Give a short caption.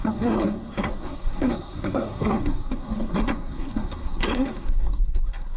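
Hand screwdriver driving Phillips screws into the lockbox's pressed-in nuts to fasten a tray bracket, with metal scraping and clicking. A quick run of rasping turns comes first.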